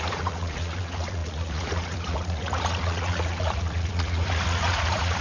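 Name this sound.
ocean waves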